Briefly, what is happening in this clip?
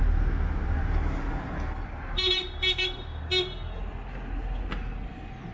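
City street traffic with cars passing and a steady low rumble.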